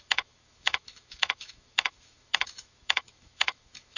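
Computer keyboard keys struck one at a time to type in a telephone number, at an even pace of about two strokes a second, each stroke a sharp double click.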